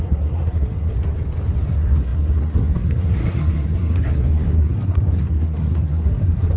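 Mercedes-Benz OH 1521 bus under way: a steady, loud low rumble of engine and road noise, growing slightly louder a little over two seconds in.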